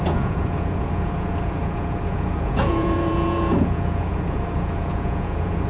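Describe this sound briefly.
ABM Orion 1000 electric personnel lift driving: its electric drive motors hum and whine steadily, the whine stepping up and down in pitch several times.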